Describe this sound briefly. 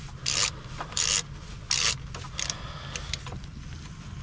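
Hands and tools working on radiator hoses under a car.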